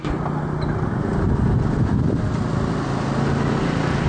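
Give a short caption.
Street traffic.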